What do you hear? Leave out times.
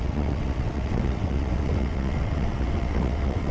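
Motorcycle riding at speed.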